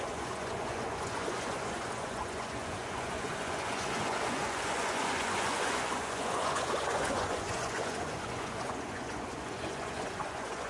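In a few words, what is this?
sea waves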